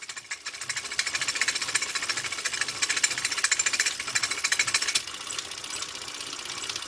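Film projector running: a fast, even mechanical clatter, louder through the middle and fainter for the last couple of seconds.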